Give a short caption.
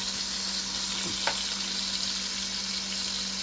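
Seasoned pork chops sizzling in shallow oil in a pot: a steady frying hiss, over a steady low hum.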